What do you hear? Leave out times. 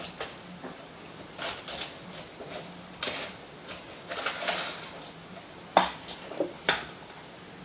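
Hands working among potted plants and their containers.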